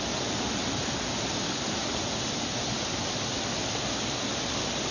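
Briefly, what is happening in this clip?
Rain-swollen mountain stream rushing over rock slabs and small cascades: a steady, loud rush of water.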